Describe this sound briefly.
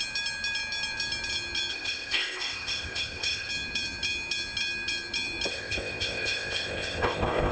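Melbourne X'trapolis electric train running past.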